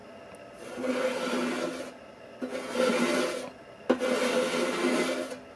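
Slow hand-abrasion strokes on the old toy truck's metal, rubbing or sanding. Four strokes, each about a second long, with short pauses between them.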